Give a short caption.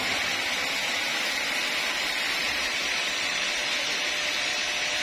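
Band sawmill blade cutting lengthwise through a large log, a loud steady hiss and whine of the blade in the wood.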